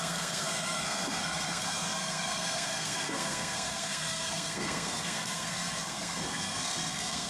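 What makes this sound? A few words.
steam locomotive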